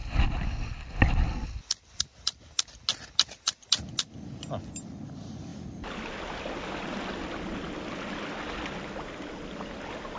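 Wind and water noise for a moment, then a quick run of about ten sharp metallic clicks, typical of the aluminium parts of a Trangia-type camping stove being fitted together. After that comes a steady rushing noise.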